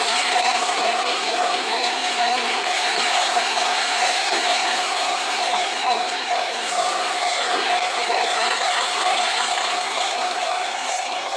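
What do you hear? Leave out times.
JR Shikoku KiHa 185 series diesel railcars passing close by.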